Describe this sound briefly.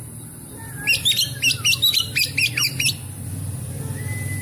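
Oriental magpie-robin (kacer) singing.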